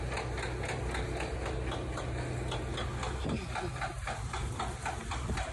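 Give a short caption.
Heavy construction machinery.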